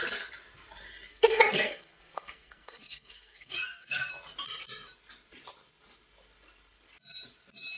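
Spoons and chopsticks clinking against ceramic bowls and plates while eating, with a few short ringing clinks. A brief louder burst comes about a second in.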